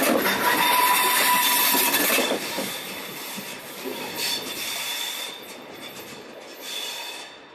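SBB ETR 610 Pendolino-type electric train running past, its wheels clattering over the rails and points with many sharp clicks; about two seconds in, the last car goes by and the sound drops away, fading into the distance with a faint wheel squeal.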